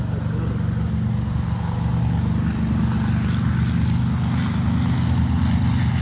Sound effects > Vehicles
AEROMil-CU Avenger Plane, Pass By Nicholas Judy TDC
An Avenger plane passing by. Recorded at the Military Aviation Museum at Virginia Beach in Summer 2021.
avenger, fly-by, military, pass-by, Phone-recording, plane